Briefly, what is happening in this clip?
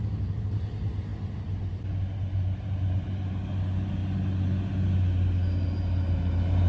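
Diesel engines of heavy truck-and-trailer rigs loaded with sugarcane, labouring steadily up a hill in a low gear.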